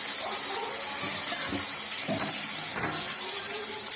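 Hot water poured into a kadhai of cooked curry, with a soft steady hiss, and a few clinks of metal against the pan, the loudest about three seconds in.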